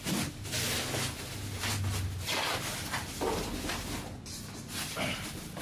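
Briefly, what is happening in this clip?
Sheets of bubble wrap rustling and crackling as they are handled and folded over a cardboard box, in irregular bursts of crinkling.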